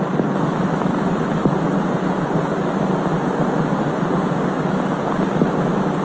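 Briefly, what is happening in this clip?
Steady hiss of an old 1940s film soundtrack with no narration, broken by three faint clicks: the surface noise of the worn sound track.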